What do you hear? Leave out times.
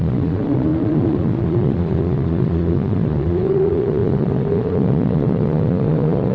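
Kawasaki ZX-6R's 636 cc inline-four, fitted with an SC Project GP70R mid-pipe exhaust, running under way, its note climbing slowly and evenly as the bike gathers speed. A heavy low rushing noise runs beneath it.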